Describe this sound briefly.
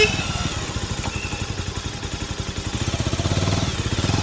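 Motorcycle engine and exhaust heard up close, running along steadily.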